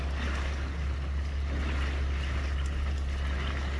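Shanty boat's motor running steadily while cruising, with a constant low hum and a haze of water and wind noise.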